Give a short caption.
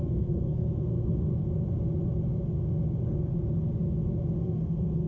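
Luxaire gas furnace running.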